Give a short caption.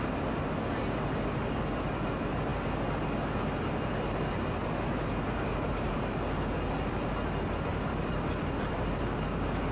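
Diesel train engines running steadily: a constant low hum with no breaks or changes.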